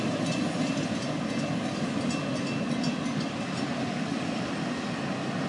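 Double-stack intermodal freight train cars rolling away down the track: a steady noise of steel wheels on rail.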